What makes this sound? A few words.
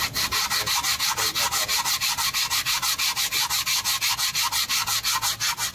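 hand tool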